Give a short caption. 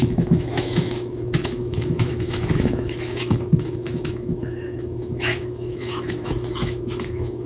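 Two small dogs play-fighting on a hard laminate floor: their claws click and scrabble in quick, irregular bursts as they wrestle.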